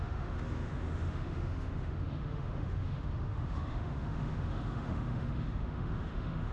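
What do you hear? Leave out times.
City street traffic: a steady rumble of cars driving past on a boulevard, with a few short car-horn toots here and there.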